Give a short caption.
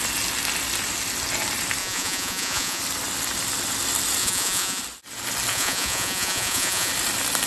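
Seasoned pork chops frying in hot peanut oil in a skillet.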